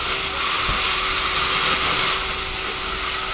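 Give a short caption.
Fire hose nozzle spraying a high-pressure water jet: a steady rushing hiss.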